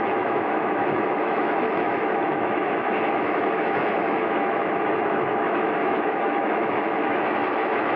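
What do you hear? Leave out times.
Steady running noise of the Iyonada Monogatari diesel railcar, heard from inside the cabin as it travels along the line.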